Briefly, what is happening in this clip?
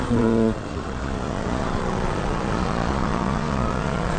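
KTM EXC 125 two-stroke single-cylinder engine running steadily at low revs.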